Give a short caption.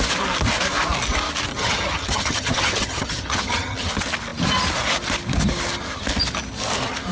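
Irregular slaps and thuds of padded boxing gloves landing during sparring, with feet shuffling on dry dirt and grass.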